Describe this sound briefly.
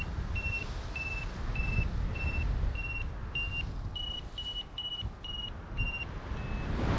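Free-flight variometer sounding its climb tone.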